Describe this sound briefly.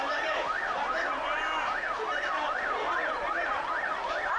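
Emergency vehicle siren sounding a fast yelp.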